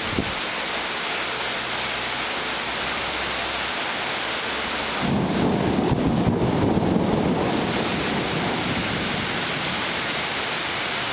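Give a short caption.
Heavy rain falling steadily.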